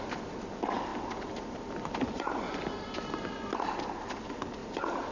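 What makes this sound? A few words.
tennis ball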